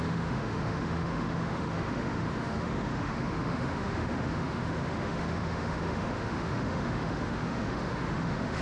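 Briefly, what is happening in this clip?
Tokyu Tamagawa Line electric train standing at the platform with its doors open.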